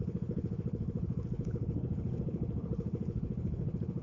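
Small engine of a motorized outrigger boat (bangka) running steadily under way, a fast, even beat.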